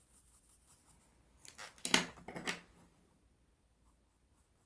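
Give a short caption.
Drawing strokes.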